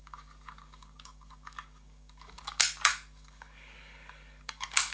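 Plastic clicking of a Dymo Omega embossing label maker being worked by hand: light ticks, then two sharp loud clicks about three seconds in as the trigger is squeezed to emboss and feed the tape through, a brief scraping rustle, and more clicks near the end.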